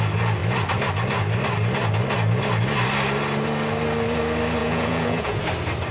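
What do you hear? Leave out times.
Porsche 996 GT3 RSR race car's flat-six engine running.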